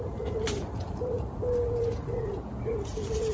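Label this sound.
pigeon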